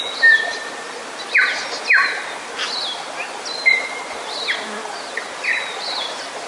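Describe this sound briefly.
Several songbirds chirping and calling over a faint steady hiss: many short, sharp notes.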